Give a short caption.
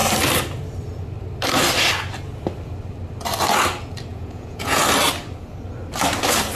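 Knife cutting through packing tape and cardboard on a shipping box. A few sharp clicks come first.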